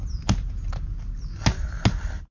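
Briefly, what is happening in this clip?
A grilled bird being struck against the top of a wooden stump to break it up: sharp, dull knocks, about seven, mostly in quick pairs.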